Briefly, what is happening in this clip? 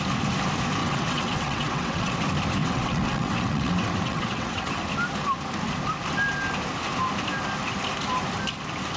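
Heavy thunderstorm rain pouring steadily.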